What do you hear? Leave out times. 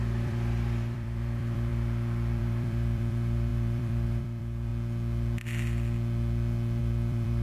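Steady low electric hum: a drone of several stacked tones, strongest at the bottom, with a faint pulsing beneath it. It is a sound made to imitate tinnitus.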